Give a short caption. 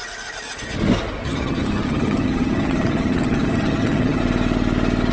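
Cold start of a Honda IGX800 EFI V-twin engine.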